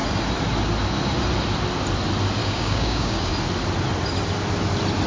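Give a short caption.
Steady low engine hum, like a vehicle or machine running at idle, holding even throughout.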